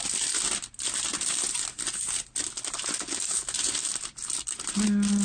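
Cellophane wrapping on a rolled diamond-painting canvas crinkling as it is handled. A short, steady, level hum comes in about four and a half seconds in.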